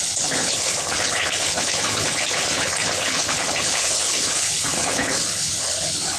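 Puri deep-frying in hot oil: a steady sizzling hiss with many small crackles and pops.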